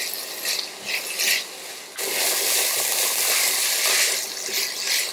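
Mixed vegetables sizzling in hot oil in a pressure cooker while a silicone spatula stirs and scrapes them. About one and a half seconds in, the sizzle gets louder and steadier.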